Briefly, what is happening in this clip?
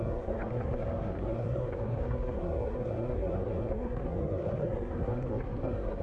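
Outboard motor running steadily at cruising speed on a moving fishing boat, with a steady engine whine and heavy wind rush buffeting the microphone.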